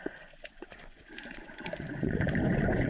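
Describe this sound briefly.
Water heard underwater around a swimming snorkeler.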